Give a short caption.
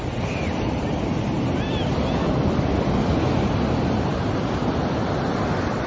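Ocean surf.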